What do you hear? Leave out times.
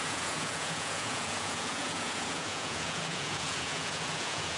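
Model electric locomotive and freight wagons running on a layout's track: a steady rushing rumble of wheels and motor.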